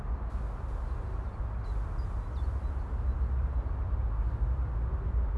Nordviertel, Essen, Deutschland - essen, thyssen-krupp, fallow ground
In einem ehemaligen Industrieareal der Firma Thyssen-Krupp nahe einem altem Förderturm. Derr klang von Krähen in dem verlassenen Gelände und in weiterer Entfernung der Klang eines ferngesteuerten Fahrzeugs mit elektrischem Motor.
Inside a formerly industrial used areal of the company Thyssen-Krupp near an old shaft tower. The sound of crows and in the distance the high pitch signal of an remote controlled electric motor car.
Projekt - Stadtklang//: Hörorte - topographic field recordings and social ambiences
16 April 2014, 16:30